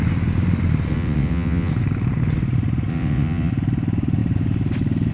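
Dirt bike engines running steadily as the trail motorcycles ride along a muddy track, a fast, even, low pulsing.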